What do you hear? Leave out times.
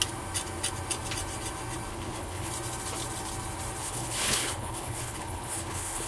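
Handling noises from a laptop battery pack being turned over in the hands: faint plastic clicks and rubbing.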